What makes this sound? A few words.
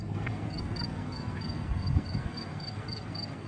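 insect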